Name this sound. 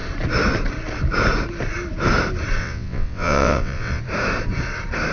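breathing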